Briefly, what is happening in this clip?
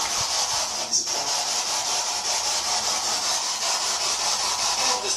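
Steady high-pitched hiss of a recording microphone turned up in a quiet room.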